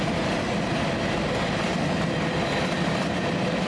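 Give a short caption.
Norfolk Southern freight train of covered hopper cars rolling past, steel wheels clattering steadily over the rails.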